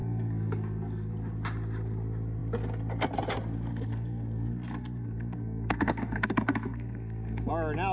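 Backhoe's diesel engine running steadily, with a few scattered knocks and a quick run of clacks about five and a half seconds in.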